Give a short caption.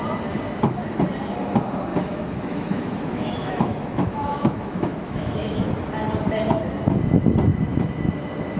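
First Capital Connect Class 319 electric train running past on the near track.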